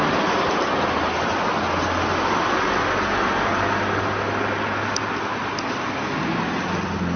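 Steady road traffic noise from cars passing. A little past halfway come two short, sharp clicks about half a second apart.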